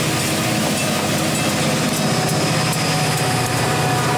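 Union Pacific diesel-electric freight locomotives passing close at slow speed, the diesel engine running with a steady low throb. A few faint clicks come about halfway through.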